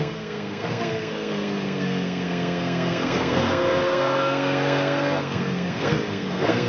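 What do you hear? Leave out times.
Porsche 718 Cayman GT4 Clubsport's naturally aspirated 3.8-litre flat-six, heard from inside the cockpit at full throttle.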